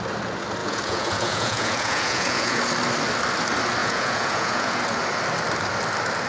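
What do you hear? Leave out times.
O-gauge model train running past on its track, a steady rolling rattle of wheels on rails.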